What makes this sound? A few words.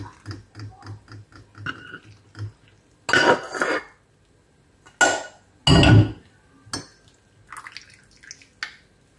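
tea strainer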